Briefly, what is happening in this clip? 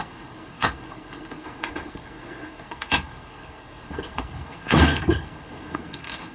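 A hand wrench clicking and clinking on the acorn nuts of a Piranha 140cc engine's tappet cover.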